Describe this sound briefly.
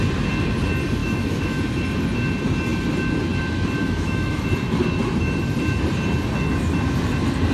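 Empty intermodal freight cars rolling steadily past at a grade crossing, a constant low rumble with clickety-clack of the wheels over the rail.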